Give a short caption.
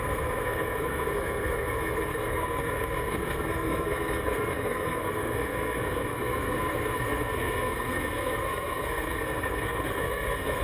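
Formula Mazda race car's Mazda rotary engine running steadily at an even cruising speed, heard loud and close from a camera mounted on the car.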